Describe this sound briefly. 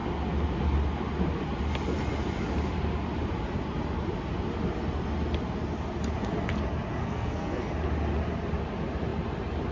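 Senboku Rapid Railway 5000 series electric train running, heard from just behind the driver's cab: a steady low rumble of wheels and motors.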